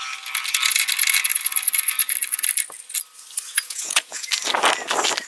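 Metal tool clicking and jangling as a wrench works on the stock horn's mounting bolt behind the grille: a dense run of fine metallic clicks for the first few seconds, then a few sharper separate clicks and rattles near the end.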